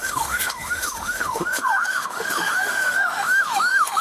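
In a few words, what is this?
police siren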